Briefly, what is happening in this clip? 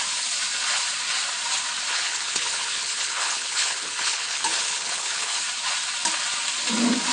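Fried rice with egg, ham and vegetables sizzling in a hot pan as a spatula stirs and tosses it: a steady frying hiss broken by frequent short scrapes and taps of the spatula against the pan.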